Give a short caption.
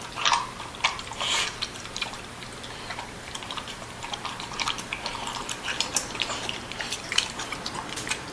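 A dog eating small pieces of food from a stainless steel bowl: faint, irregular chewing and licking with scattered small clicks throughout.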